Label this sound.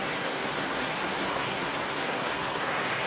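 rain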